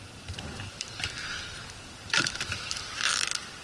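Handling on a dock: a few faint clicks, then one sharp knock of a hard object a little over two seconds in, followed by a short rustle.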